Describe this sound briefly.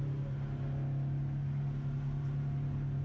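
115 hp Yamaha outboard running steadily at cruising speed, heard as a constant low drone from inside the boat's pilothouse.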